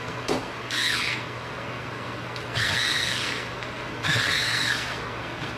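Cordless electric screwdriver whirring in three short runs, each spinning up and winding down in pitch, as it backs out the screws holding a drone remote controller's main board. A sharp click comes just before the first run.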